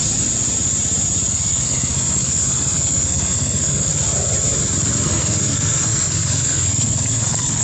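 A steady low rumble with a constant thin high-pitched hum above it, getting a little louder about halfway through.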